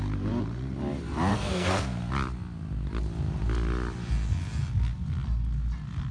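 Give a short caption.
Motocross dirt bikes racing past, their engines revving so the note rises and falls several times as each bike goes by.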